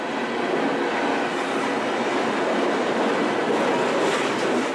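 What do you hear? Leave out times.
A CN freight locomotive goes by close up.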